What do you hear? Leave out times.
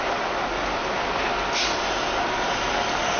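Freight train of container wagons rolling along the track.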